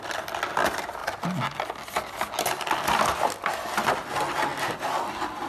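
A cardboard Funko Pop box being opened and its clear plastic clamshell insert slid out and handled: rustling and scraping of card and plastic, with irregular sharp clicks and taps.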